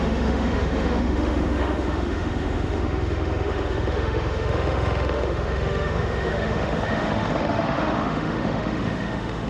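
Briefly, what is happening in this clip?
Bell 412 helicopter, with its four-bladed main rotor and twin turbine engines, running loudly and steadily as it comes in low on its approach to land and hovers. Its pitch shifts and sweeps as it moves overhead.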